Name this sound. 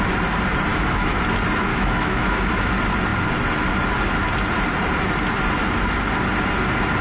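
background noise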